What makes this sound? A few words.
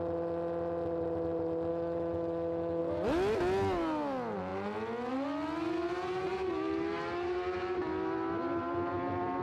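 motorcycle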